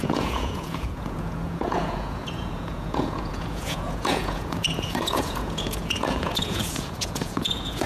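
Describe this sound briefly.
Sharp, irregular knocks of a tennis ball bouncing on a hard court and being struck by rackets, with footsteps and distant voices.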